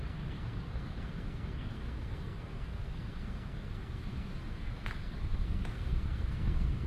in the park, birds, A group of old people playing croquet on the green space, wind, Binaural recordings, Sony PCM D100+ Soundman OKM II